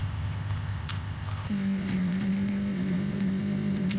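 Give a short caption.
A man chewing and biting roti John close to the microphone, with many small wet clicks and smacks. A steady low hum runs underneath.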